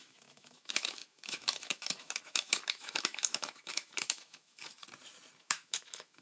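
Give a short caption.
Hands crinkling a plastic wrapper and clicking small plastic toy pieces against a table.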